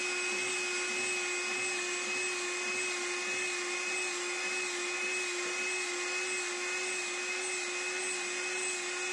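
Electric meat grinder's motor running steadily with an even whine while minced meat is pushed through it, grinding the mince a second time so it is fine enough for kofta.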